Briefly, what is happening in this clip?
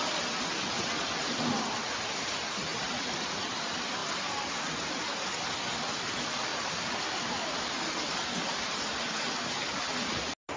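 Hail and heavy rain falling steadily, a dense continuous hiss.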